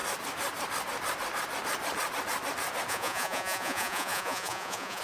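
Hand saw cutting dead standing conifer wood in quick, even back-and-forth strokes. The sawing stops about four and a half seconds in, followed by a single sharp crack.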